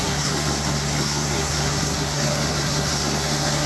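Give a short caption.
Case compact crawler dozer's diesel engine running steadily at constant speed, a deep even drone heard close by.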